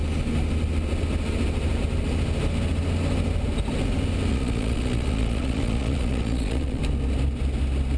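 International Harvester Scout II diesel engine running steadily, heard from inside the cab.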